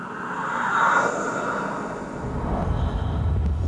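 Dark sound-design swell from a TV promo soundtrack: a rising whoosh about a second in, then a deep rumble that builds from a little past two seconds.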